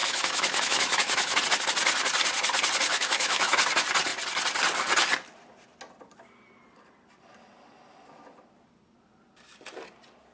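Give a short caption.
Sandpaper rubbed by hand along the wooden handle of an old brace drill. A few scattered scrapes and taps come first.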